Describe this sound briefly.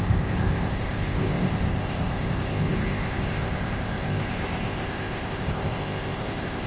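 Boom crane truck's diesel engine running steadily, driving the hydraulics as the boom hoists a rooftop air-conditioning unit; its hum shifts a little in pitch.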